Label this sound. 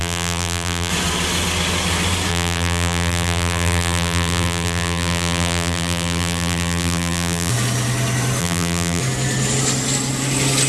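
diesel locomotive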